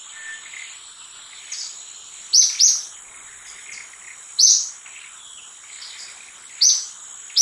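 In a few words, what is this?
bird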